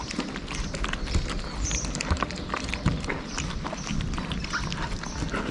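Two stray cats eating cat food from plastic tubs close up: an irregular run of small smacking and crunching clicks as they chew.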